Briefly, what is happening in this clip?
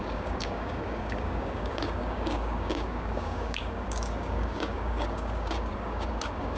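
A person chewing mouthfuls of rice and curry eaten by hand, with scattered sharp clicks over a steady low rumble.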